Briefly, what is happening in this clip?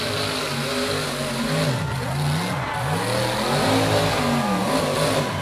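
Rock bouncer buggy's engine running hard under load on a steep rocky climb.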